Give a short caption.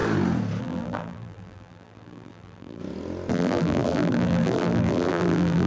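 Kawasaki KLX110L pit bike's small single-cylinder four-stroke engine, fitted with a Yoshimura exhaust, revving up and down over and over.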